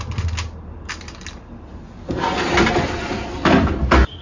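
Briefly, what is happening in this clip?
Kitchen knife cutting a grilled eel fillet on a board.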